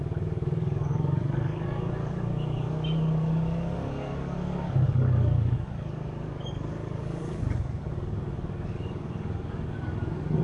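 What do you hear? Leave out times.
Motorcycle engine running while riding along a road in traffic.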